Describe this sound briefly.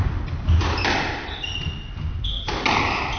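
A squash rally.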